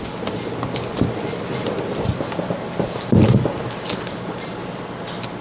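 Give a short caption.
Light pattering and scuffing of a baby capuchin monkey's hands and feet moving about on a fluffy blanket.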